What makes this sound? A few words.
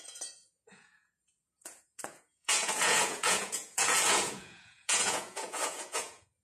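metal clatter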